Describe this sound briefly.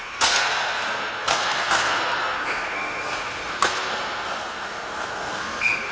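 Ice hockey practice: pucks smacked by sticks and banging off the boards, about five sharp hits, a few leaving a short ringing tone, over a steady scraping of skates on ice, echoing in a large arena.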